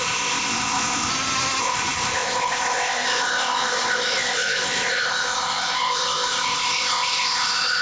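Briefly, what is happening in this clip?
Dremel 4000 variable-speed rotary tool with a cut-off wheel cutting through a plastic bumper lip: a steady high whine that wavers in pitch.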